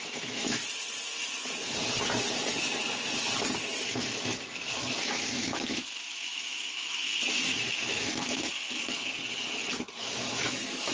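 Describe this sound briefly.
Small electric drive motors of Hexbug BattleBots toy robots whirring as they drive and turn, with frequent sharp plastic clacks and knocks as the robots hit each other and the arena's wooden walls.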